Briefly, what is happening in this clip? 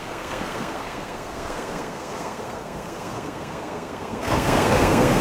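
Small waves breaking and running up a rocky, pebbly shore, the surf swelling and fading in slow surges.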